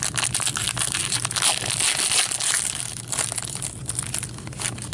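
Foil wrapper of a hockey card pack crinkling and tearing as it is opened by hand, a dense run of crackles that stops near the end.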